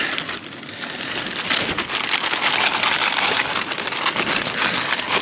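Plastic zip-lock bag crinkling and rustling as it is handled, a dense crackle that grows busier about two seconds in.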